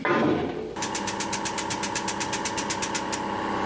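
A short clatter about a quarter second in, then a hydraulic press's pump running steadily with a rapid, even pulsing (about eight pulses a second) as it pushes the keyway broach through the pulley bore on the second pass.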